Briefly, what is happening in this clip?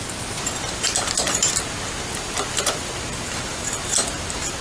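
Scattered sharp metallic clicks and clinks of small metal motorcycle gearbox parts being handled and fitted by hand.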